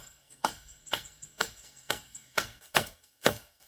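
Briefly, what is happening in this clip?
A blade chopping into bamboo.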